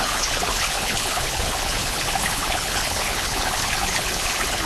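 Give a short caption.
A steady, even hiss like running or trickling water.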